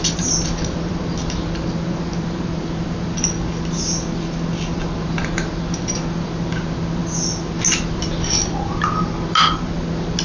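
Small metal parts of a PCP air rifle's valve clicking and tapping faintly as they are handled and fitted together by hand, with a sharper click about nine seconds in and a few quick clicks near the end.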